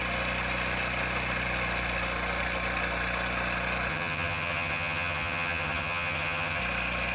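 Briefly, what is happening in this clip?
Small four-stroke engine with a GEET fuel processor, running steadily at idle on propane.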